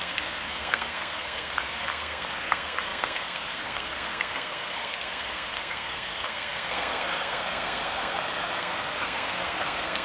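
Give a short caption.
Vegetable kakiage fritters deep-frying in a pan of oil: a steady sizzling hiss with scattered small pops and crackles. The sizzle gets a little louder late on.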